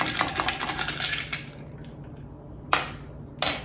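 A metal spoon stirring a drink in a glass, with rapid clinking against the glass that stops about one and a half seconds in. Two single sharp clinks follow near the end, the second one ringing briefly.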